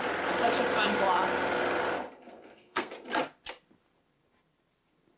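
Electric sewing machine running in one steady burst of nearly three seconds, then stopping. Three sharp clicks follow about a second later.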